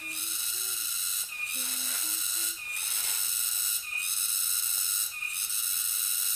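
Night insect chorus in a tropical forest: a steady high buzzing drone that drops out briefly about every second and a quarter.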